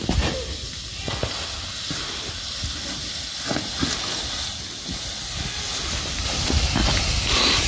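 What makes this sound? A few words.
footsteps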